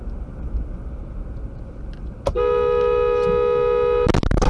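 Road noise inside a moving car, then a car horn sounds steadily for nearly two seconds, cut off near the end by a loud burst of banging and crunching: a collision.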